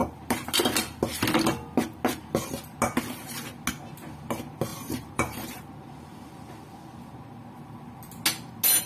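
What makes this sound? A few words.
mixing bowl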